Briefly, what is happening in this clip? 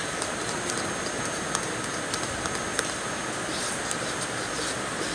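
Scattered light clicks of kitchen utensils against a bowl of cake batter over a steady hiss.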